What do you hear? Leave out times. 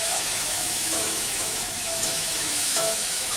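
Potatoes, tomato and peas sizzling steadily in a steel kadai over a gas flame as a spatula stirs them, with light scraping against the pan.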